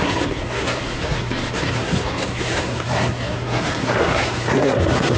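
Towel and whelping-pad bedding rustling and rubbing under a person's handling, with small scuffs and a louder stretch of rubbing near the end, over a steady low hum.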